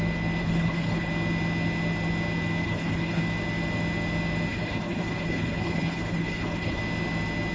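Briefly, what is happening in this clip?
Steady mechanical hum with a constant high whine, unchanging throughout.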